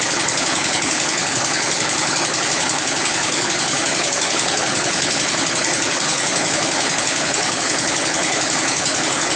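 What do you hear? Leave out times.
Engine-driven well-boring rig drilling into hard rock, running loudly and steadily without a break.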